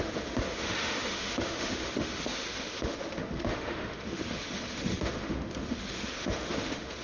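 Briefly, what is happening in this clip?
Fireworks going off.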